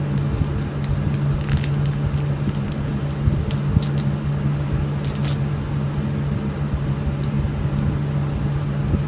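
Fingers picking at and peeling a small wrapper off a sticky piece of chocolate-covered bacon: scattered soft crinkles, clicks and squishes over a steady low hum.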